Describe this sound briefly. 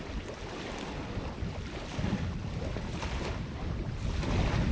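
Wind buffeting the microphone over small waves washing onto a pebble beach.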